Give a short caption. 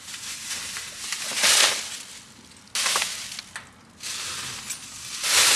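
Thin plastic grocery bags rustling and crinkling in irregular bursts as they are set down on a car's back seat.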